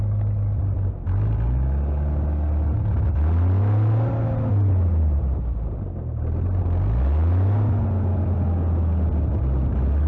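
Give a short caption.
A 1956 Jeep CJ5's Willys Hurricane F-head four-cylinder engine pulling the Jeep along.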